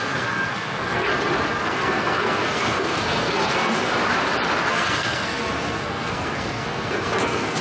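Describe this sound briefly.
Several heavy hydraulic excavators working rubble, their diesel engines running steadily.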